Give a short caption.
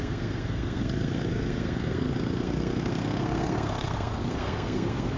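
Motorcycle running at steady road speed among traffic, with a constant rush of road and wind noise.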